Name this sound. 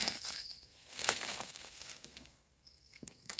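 leaf litter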